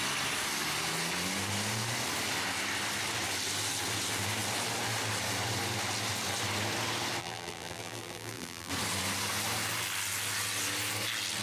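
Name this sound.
racing truck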